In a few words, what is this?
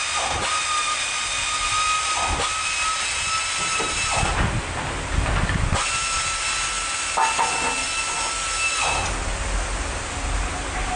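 compressed air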